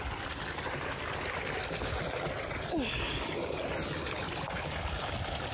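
Pool water trickling and running steadily. A brief falling voice cuts in about two and a half seconds in, and there is a single sharp click near the end.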